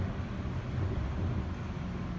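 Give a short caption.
Inside a moving airport people-mover train: a steady low rumble from the running gear.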